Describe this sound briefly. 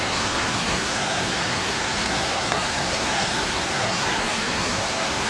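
A steady, even rushing hiss with no pitch or rhythm, like running water or wind noise.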